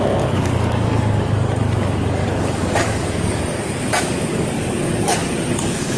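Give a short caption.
Motorcycle riding with engine and road noise, slowing down.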